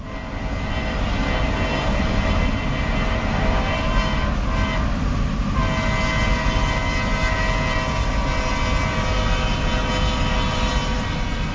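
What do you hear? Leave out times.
CSX freight train.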